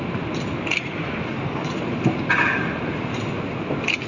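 Steady background noise of a large hall with three short, sharp clinks: one about a second in, a louder one just past the middle and one near the end.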